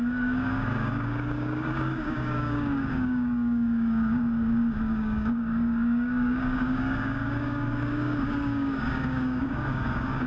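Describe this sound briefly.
Turbocharged Suzuki Hayabusa inline-four engine of a Westfield Megabusa race car at racing speed, heard onboard from the open cockpit.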